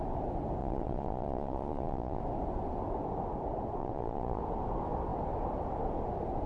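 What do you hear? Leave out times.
Steady low rushing noise with nothing standing out.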